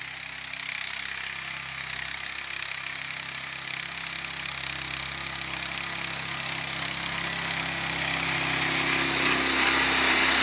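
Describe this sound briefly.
Engine of a homemade articulated mini tractor running steadily while it pushes snow with its angled blade.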